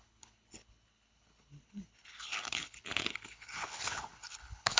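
A paper page of a picture book being handled and turned: a crackling rustle that starts about two seconds in and runs on, with quick sharp crinkles.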